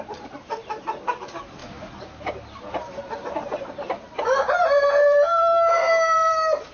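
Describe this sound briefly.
Blue Australorp chickens clucking softly as they peck at greens.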